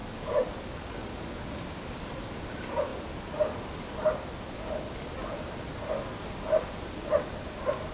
Frontera, Santa Cruz de Tenerife, España - Entre el cielo y la tierra
El Sitio is a rural and friendly accomodation with different small houses in a mountainside where I stay for few days in my fist visit to El Hierro. There i have a great time, a great view of El Golfo and a great sounscape that makes me feel like in sky… Birds, dogs barks, distant motorcycles, flys, dry leaves dragin along the ground… and the bells from a near church... Total relax.